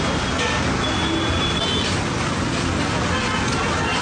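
Busy street-food stall din: a steady noisy background with voices, a sharp click about half a second in, and a short high steady tone lasting about a second.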